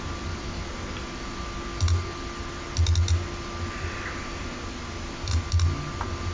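Computer mouse button clicks: a single click about one and a half seconds in, a quick cluster of clicks around three seconds, and two more about a second before the end.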